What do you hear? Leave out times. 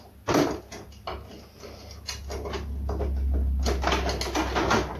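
Screw and thin washer being fitted with a screwdriver into the back of a TV on a swing-arm wall mount.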